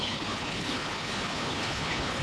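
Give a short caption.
Small waves lapping and trickling among shoreline rocks: a steady wash of water with many small ticks and splashes.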